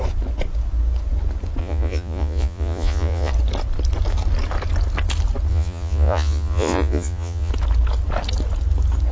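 Close-up mouth sounds of eating noodles: wet chewing with many small clicks, then noodles slurped in with a few louder swishes in the second half, over a steady low hum.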